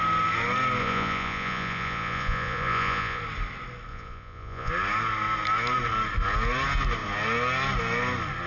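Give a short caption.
Ski-Doo Tundra Xtreme snowmobile's 600 E-TEC two-stroke engine running under a working throttle, its pitch rising and falling again and again.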